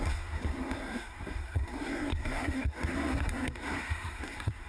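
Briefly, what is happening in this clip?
Off-road motorcycle engine revving up and down as the rider opens and closes the throttle over rough dirt trail. Sharp knocks from the bike bumping over the ground, with wind rumbling on the helmet microphone.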